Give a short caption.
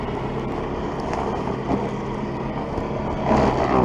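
Electric-converted MTD single-stage snowblower running under load in deep snow: the high-current motor's hum, its pitch wavering, over the churn of the auger throwing snow.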